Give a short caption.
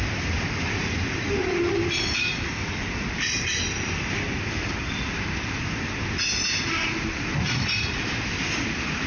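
Autorack freight cars rolling past on steel wheels: a steady rumble with repeated short high squeals and clicks as the wheels pass, and a few louder clanks.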